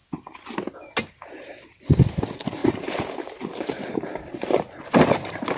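Irregular heavy thuds and knocks of fresh oil palm fruit bunches being handled and dropped into a wooden cart, with a sharp knock early on, a run of knocks in the middle and the loudest thump near the end.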